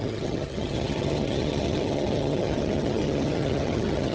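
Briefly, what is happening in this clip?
Small sea waves breaking and washing up onto a pebble beach, a steady surf hiss that swells and ebbs.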